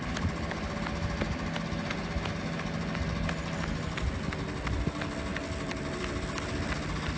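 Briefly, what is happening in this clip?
Small engine of a student-built three-wheeled Shell eco car running as the car drives along, a steady engine note with a rough, knocking edge.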